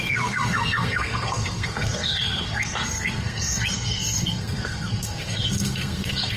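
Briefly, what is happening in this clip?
Several birds chirping and calling.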